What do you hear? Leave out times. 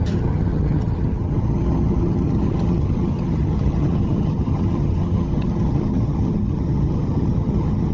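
Cabin noise of a Boeing 737-900ER on the ground: a steady rumble from its CFM56-7B engines and the wheels on the concrete, with a few short clicks and rattles.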